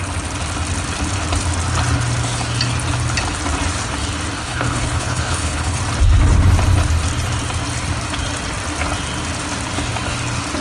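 A pot of soup simmering with a faint bubbling and a steady low hum. About five and a half seconds in there is a single sudden low thump, the loudest sound, as chopsticks stir the greens in the stainless steel pot.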